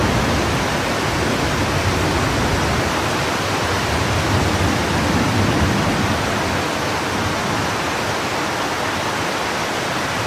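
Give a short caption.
Steady hiss of heavy rain in a thunderstorm.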